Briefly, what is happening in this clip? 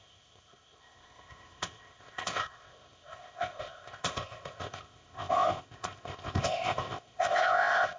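Sepak takraw rally: the sharp knocks of the ball being kicked and headed back and forth, with players' short shouts between the kicks.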